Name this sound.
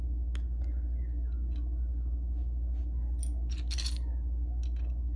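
Lego bricks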